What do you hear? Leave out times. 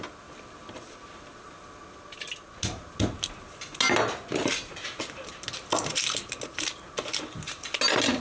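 Kitchen knife knocking on a wooden cutting board as onions and garlic are cut and peeled.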